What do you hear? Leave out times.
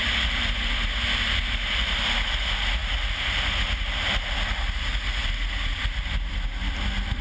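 Toyota RAV4's turbocharged 3S-GTE four-cylinder engine pulling at speed, its note holding steady and stepping in pitch several times with throttle and gear changes. Under it runs a heavy low rumble of wind on the microphone.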